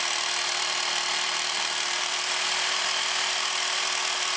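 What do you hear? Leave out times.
Corded reciprocating saw running steadily, its blade cutting through the cast metal housing of an ATV front differential, with a steady motor whine under the rasp of the cut.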